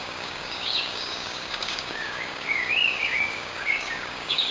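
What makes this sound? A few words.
songbird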